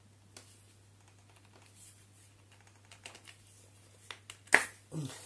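Light clicks and taps of a plastic multi-pin cable connector being worked loose, then one sharp click a little under four and a half seconds in as the electric scooter's 8-pin motor connector comes apart.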